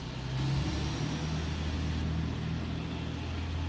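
A city bus's diesel engine running with a steady low hum, getting louder about a second in as it pulls away.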